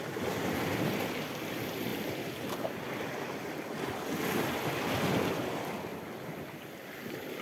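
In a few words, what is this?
sea waves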